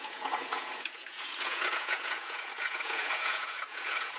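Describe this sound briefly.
A hand-operated food chopper chopping onion.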